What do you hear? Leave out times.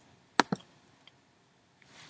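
Typing on a computer keyboard.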